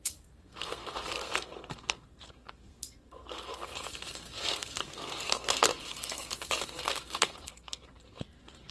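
Hands handling and untangling costume jewelry: beads and chains rustle and click against each other for about seven seconds, dying down to faint scattered ticks near the end.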